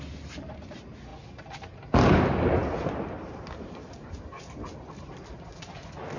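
A single loud firecracker bang about two seconds in, sudden and dying away in a long echoing tail, with faint scattered crackles around it.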